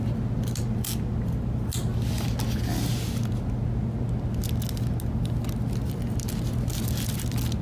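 Tape and a clear plastic book cover being handled: scattered small clicks and rustles, a sharp snap a little over one and a half seconds in, and a short soft rip about two and a half seconds in, over a steady low hum.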